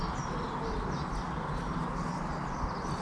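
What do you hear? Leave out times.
Outdoor garden ambience: a steady background hiss and low rumble, with many short, high chirps of small birds singing in the distance.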